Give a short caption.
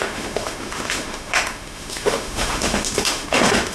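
Fluffy pink slime made with body lotion being kneaded, stretched and squeezed by hand, giving irregular wet clicks, crackles and pops as it folds over itself.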